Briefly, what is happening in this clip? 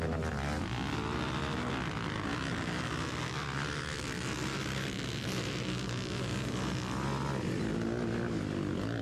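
Several small ATV engines running and revving together, their pitches rising and falling over one another.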